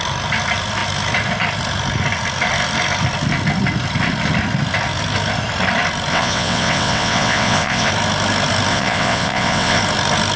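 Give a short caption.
Kubota M6040SU tractor's diesel engine running steadily under load while ploughing, with frequent light knocks and crackles from the disc plough breaking up dry, stubbly soil.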